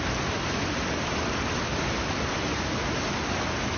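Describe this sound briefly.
River whitewater pouring over rock ledges in a small cascade: a steady, unbroken rush of water.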